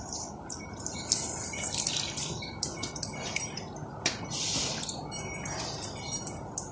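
Cattle drinking from a concrete water trough: wet slurping and dripping as their muzzles work in the water, with many small irregular clicks.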